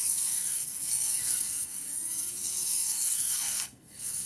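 Tamiya Hyper-Dash mini 4WD motor spinning a propeller shaft at high speed while a file is held against its gear, trimming it down like a lathe. The high whine swings up and down in pitch. Near the end it winds down, cuts out for a moment and starts again.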